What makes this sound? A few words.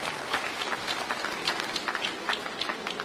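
applause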